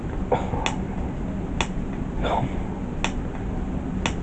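A series of short, sharp clicks, about seven, spaced irregularly, over a low steady hum.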